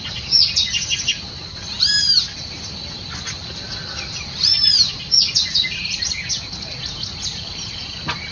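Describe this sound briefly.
Birds calling.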